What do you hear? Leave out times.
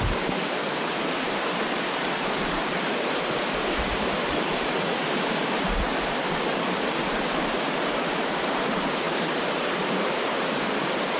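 Steady rush of a trout stream's flowing water.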